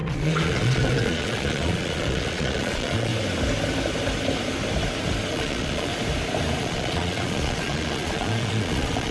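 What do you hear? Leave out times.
Kitchen tap running a strong stream of water into a glass jar, the water splashing and churning as the jar fills.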